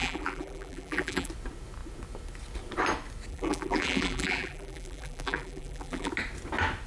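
Irregular light metallic clinks and knocks of steel gear parts being handled as a reverse idler gear is laid into a Borg Warner Super T10 four-speed transmission case.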